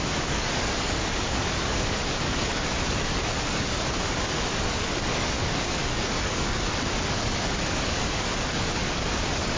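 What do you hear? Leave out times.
Steady, even hiss of recording noise, fairly loud, with no other sound.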